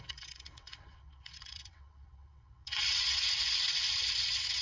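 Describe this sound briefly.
Die-cast toy Hummer's battery sound module playing a siren.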